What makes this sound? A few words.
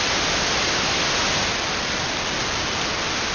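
radio static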